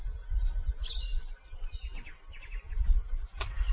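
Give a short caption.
Birds calling in bush.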